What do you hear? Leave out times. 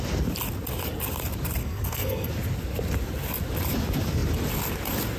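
A hand sickle scraping and cutting into damp soil and weeds, with irregular small crunches and ticks.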